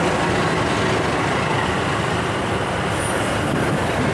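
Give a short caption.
Passenger coaches of a locomotive-hauled train rolling past.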